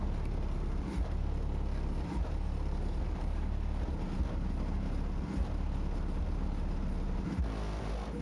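Very loud, sustained deep bass from four 12-inch car subwoofers on a 2,000-watt system, heard from beside the car, with the car's body and doors buzzing and rattling under it.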